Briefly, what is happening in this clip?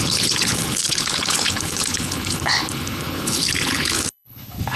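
Water poured from a steel mug splashing on a face and hands and dripping off, faint.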